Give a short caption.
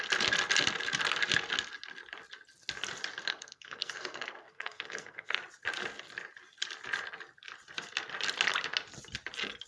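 Stick blender running in a plastic pitcher of soap batter, a steady motor whine with a rapid clattering of the blender head against the container.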